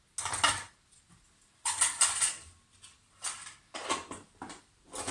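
Half-size metal mess tin full of cooking kit being handled and closed: several short bursts of metal clinking and scraping.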